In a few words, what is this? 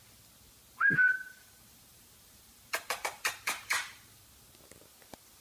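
person whistling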